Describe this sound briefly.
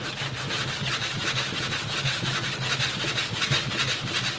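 A Naniwa rubber abrasive rust eraser is scrubbed in quick back-and-forth strokes over a rusty steel knife blade, grinding off the rust. There are a few light knocks.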